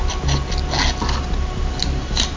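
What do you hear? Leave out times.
Handling noise from a charger mounting bracket and its hook-and-loop strap: scattered light clicks and scratches as it is turned over and the strap is worked, over a steady low hum.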